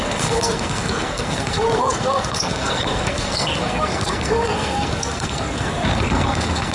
Erchong Floodway, New Taipei City - Play basketball
Play basketball, Aircraft flying through, Rode NT4+Zoom H4n